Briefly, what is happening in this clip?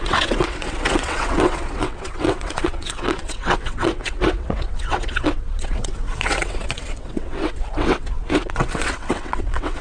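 Soft shaved ice dusted with matcha powder being bitten and chewed: a dense, continuous run of crisp crunches and crackles, with the ice now and then scooped and shifted in a plastic tub.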